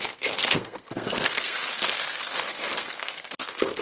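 Gift wrapping being torn and crumpled off a taped cardboard box: a few sharp rips in the first second, then steady crinkling and rustling.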